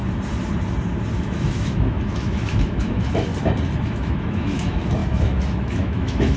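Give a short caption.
Senboku Rapid Railway 7020 series electric train heard from the cab as it pulls out of a station and runs along the line: a steady low rumble of motors and wheels on the rails.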